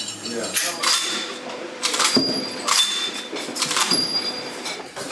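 Workshop clatter of metal parts being handled: about half a dozen sharp clanks and knocks, several of them ringing briefly.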